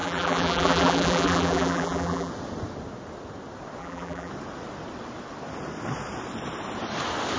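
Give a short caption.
Ocean surf: waves breaking and washing in steadily.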